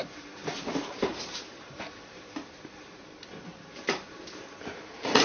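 Kitchen knife slitting the packing tape along a long cardboard box, with scattered taps and scrapes of hands handling the cardboard; the loudest, a short scrape of the blade, comes near the end.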